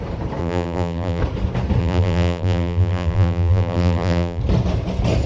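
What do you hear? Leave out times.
Passenger train running alongside a station platform: a steady low rumble with repeated clacks of the wheels over the rail joints.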